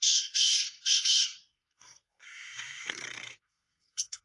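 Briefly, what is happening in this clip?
Black francolin calling.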